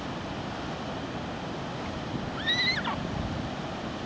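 A rat squealing once as a wolfdog catches it: a single shrill cry about two and a half seconds in that rises, holds for about half a second and then drops away, over steady wind noise.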